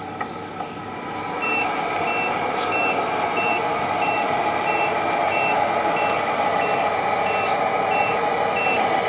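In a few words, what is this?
RC truck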